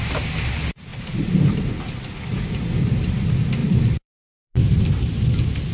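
Heavy rain pouring down, with a deep low rumble under it. The sound breaks off sharply at cuts about half a second in, and again with a brief silence about four seconds in.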